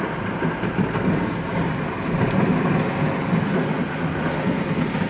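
Steady, loud rumble of a car's road and engine noise heard inside the cabin while driving along a highway.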